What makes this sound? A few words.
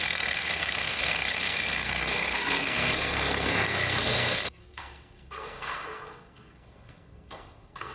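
power tool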